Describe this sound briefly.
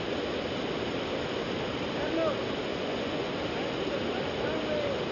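River rapids: white water rushing steadily over rocks in a shallow river.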